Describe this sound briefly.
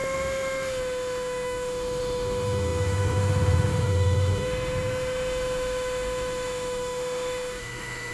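Handheld 12-volt car vacuum cleaner running, its motor making a steady high whine. There is some low rumble while the nozzle works the rubber floor mat.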